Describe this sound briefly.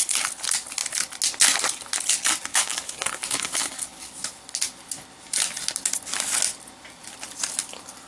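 Foil Pokémon card booster pack wrapper crinkling and tearing as it is ripped open by hand.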